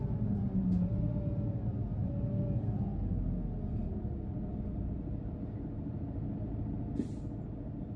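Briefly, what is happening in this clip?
Mercedes-Benz O530 Citaro Facelift city bus under way, heard from inside the passenger cabin.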